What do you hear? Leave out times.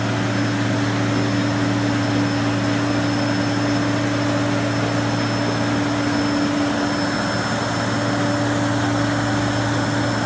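Ingersoll Rand ECM-360 crawler rock drill's rebuilt Cummins diesel engine running steadily: a constant engine drone with a low hum.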